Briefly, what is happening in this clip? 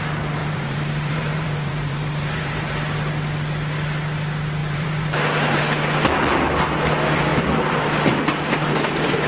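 Steady hum of plant machinery while a conveyor carries steel drums.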